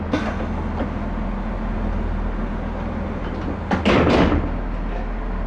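Steady low drone of a class 142 Pacer's underfloor diesel engine heard from inside the railcar. A short, loud clatter of knocks comes about three and a half seconds in.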